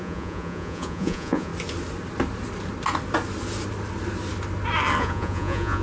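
Plastic paint cups and squeeze bottles set down on a plastic-sheeted tray, a few sharp knocks in the first half, the loudest about three seconds in. About five seconds in comes a short high cry, and a low hum rises under the rest.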